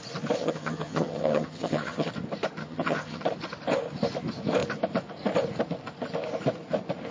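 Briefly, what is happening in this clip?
Longboard wheels rolling over a concrete path: a steady rolling rumble with frequent, irregular clacks.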